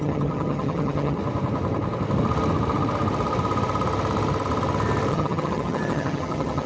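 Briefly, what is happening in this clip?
Royal Enfield motorcycle engine running steadily as the bike rides along, with only mild rises and falls in loudness.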